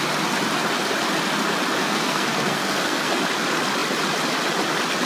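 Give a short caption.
Shallow mountain stream rushing over rocks and fallen logs: a steady, unbroken rush of water.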